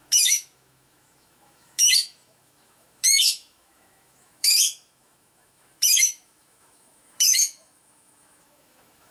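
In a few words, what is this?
lovebird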